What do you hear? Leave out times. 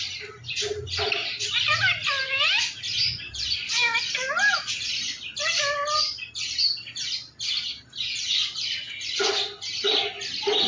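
Rose-ringed parakeets calling: many short squawks and chirps with gliding pitch.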